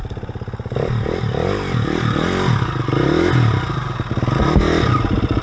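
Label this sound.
dirt bike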